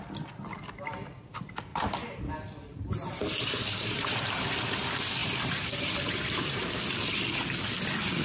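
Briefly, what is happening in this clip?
Crinkling plastic and small clicks as a packet of konjac noodles is squeezed out over a sink.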